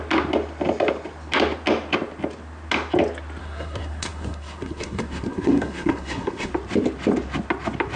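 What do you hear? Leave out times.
Hand screwdriver working the screws out of the plastic lower fan cover of a Samsung RS21 fridge: irregular clicks, knocks and scrapes of the tool in the screw and against the plastic panel.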